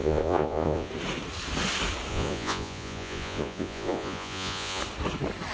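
Strong wind buffeting the microphone over the wash of rough sea waves, with a steady rumble and rising and falling surges of spray-like hiss.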